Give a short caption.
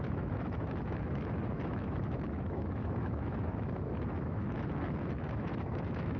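Passenger train coach running at speed, recorded from an open window: a loud, steady rush of wind buffeting the microphone over the rumble and rattle of the coach on the rails.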